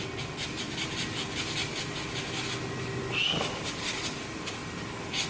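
Black marker drawing on paper: a faint, quick scratching of short strokes as the wing is shaded, with a louder stroke a little past halfway and another near the end.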